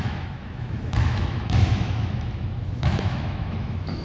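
Basketball bouncing on a hardwood gym floor, a series of low thuds.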